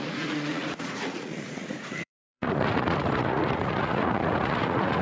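Motorcycle ride on a Bajaj Pulsar 220: engine running in heavy truck traffic, then a brief silent gap about two seconds in, followed by loud, steady wind rushing over the microphone at road speed.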